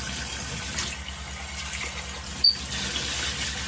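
Kitchen tap running steadily while bulgur wheat is rinsed in a pot, with one sharp clink about two and a half seconds in.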